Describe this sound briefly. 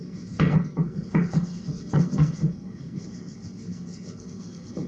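Stiff bristle brush scrubbing wood stain into a bare wooden board.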